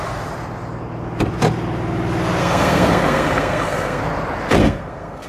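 Car sounds: a steady vehicle hum that swells about three seconds in, two light clicks about one and a half seconds in, and a single loud thud near the end, a car door shutting.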